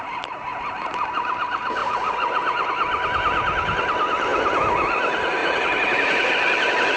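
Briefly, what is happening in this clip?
The 35-turn brushed electric motor and gear drivetrain of a 1/10-scale RC crawler whining, rising and falling in pitch with the throttle, over a steady thin high tone.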